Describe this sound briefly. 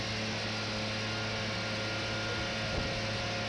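Small tiller-steered outboard motor running loud and steady at a constant speed, pushing the boat along, heard from on board close to the engine.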